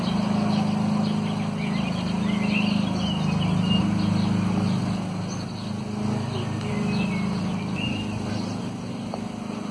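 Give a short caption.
Outdoor ambience with small birds chirping now and then over a steady low hum, and a few faint clicks of steel chainmail rings being handled.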